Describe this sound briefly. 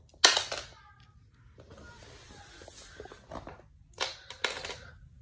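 Plastic toy train track pieces and cars being handled and set down on a wooden floor: scattered clatters, scrapes and clicks.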